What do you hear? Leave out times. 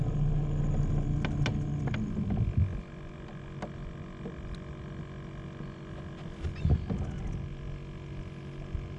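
Small fishing boat sounds.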